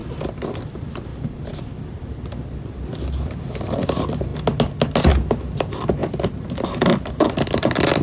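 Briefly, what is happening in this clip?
Cardboard tea box being handled and opened.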